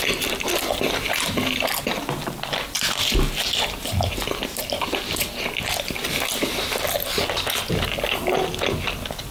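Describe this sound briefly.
Close-miked chewing of baked stuffed bread, with soft irregular mouth clicks and crunches throughout.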